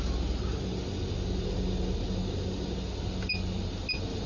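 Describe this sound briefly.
MaxxAir roof vent fan running with a steady low hum.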